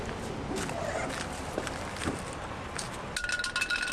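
Steady outdoor background noise, then, a little over three seconds in, a sharp clink followed by a quick run of metallic clinks and ringing as the metal parts of a Vibe X Drive kayak pedal drive are handled.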